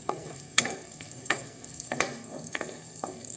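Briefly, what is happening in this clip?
Cashew nuts frying in ghee in a metal kadai, with a faint sizzle.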